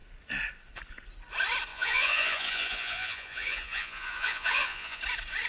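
Brushed electric motor and spur gearing of a small RC monster truck whining under throttle, starting about a second in, its pitch rising and falling as the throttle is worked, with the tyres scrabbling through dry leaves.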